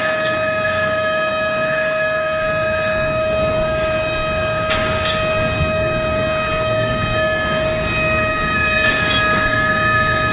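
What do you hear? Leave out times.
Siren in an industrial noise piece, winding up from a low growl to a steady high wail that holds, rich in overtones.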